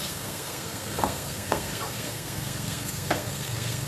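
Grated potato sizzling steadily in a little oil in a coated frying pan while a wooden spatula stirs and scrapes it through, with three sharp taps of the spatula on the pan, about a second in, just after, and past three seconds.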